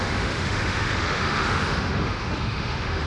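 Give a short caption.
Wind rushing over the microphone of a moving scooter, with its small engine running underneath.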